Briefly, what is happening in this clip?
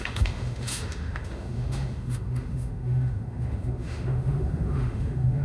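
Handling noise.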